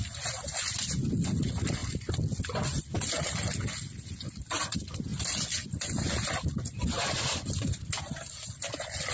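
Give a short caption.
Young Asian elephant digging in the earth with its trunk and feet, making an irregular run of scuffs, scrapes and soft thuds of soil being dug and tossed.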